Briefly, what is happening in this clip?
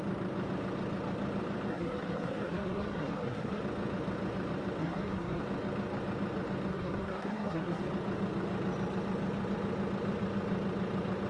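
A large truck's diesel engine idling steadily, a constant low hum with a fine rapid pulse.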